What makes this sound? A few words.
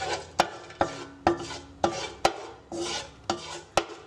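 stirring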